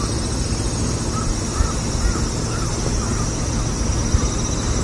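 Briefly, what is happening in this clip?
Outdoor ambience of insects chirping steadily over a low rumble, with a run of short bird calls in the first part.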